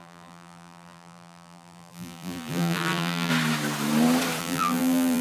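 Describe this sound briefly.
Cars accelerating past one at a time as they drive away from a car show.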